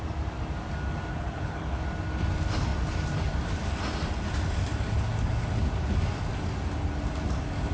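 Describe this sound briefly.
Bus on the move, heard from inside: a steady engine and road rumble with a faint whine that slowly shifts in pitch and a few light knocks and rattles.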